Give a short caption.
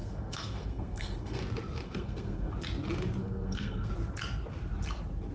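Potato chips being chewed.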